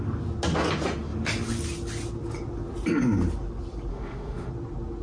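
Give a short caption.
A plastic gallon jug crinkling and knocking as it is handled and set down on a glass table.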